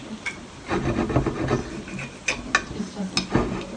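Table knife sawing through a tender steak on a plate, a soft scraping rasp with a few light clicks of the knife and fork against the plate.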